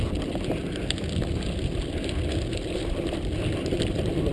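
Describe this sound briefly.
Mountain bike riding over a rocky gravel track: a continuous low rumble and crunch of tyres on loose stones with rattling from the bike, broken by a few sharp knocks as the wheels strike rocks.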